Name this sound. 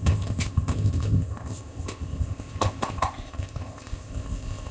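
cooking pot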